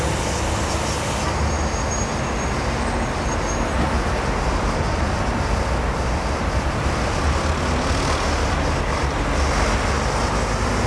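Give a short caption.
Street traffic around an electric tram, with a steady low rumble.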